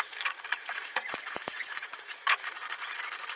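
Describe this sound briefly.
Hand ratchet wrench clicking rapidly in spells, with metal tool clinks and rattles, as the bolts of a car's left engine mount are worked loose.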